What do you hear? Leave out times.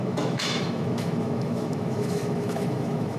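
Steady hum of a kitchen fan.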